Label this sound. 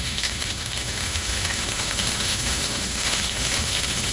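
frying food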